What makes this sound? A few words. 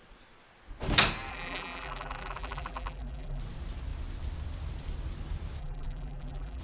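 rainstorm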